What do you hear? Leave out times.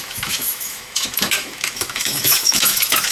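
A corgi and a cairn terrier play-wrestling on a hard vinyl floor: irregular scuffling and many small clicks of claws, with panting, coming in bouts that swell and ease off.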